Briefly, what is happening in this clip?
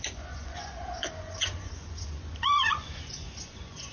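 Baby monkey giving short, high-pitched calls.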